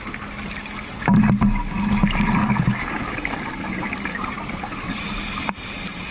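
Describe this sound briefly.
Scuba regulator heard underwater.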